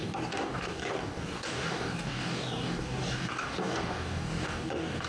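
Plastic food containers knocking and clicking against the sides and bottom of an aluminium cooking pot as they are set in, a handful of sharp knocks spread over a few seconds.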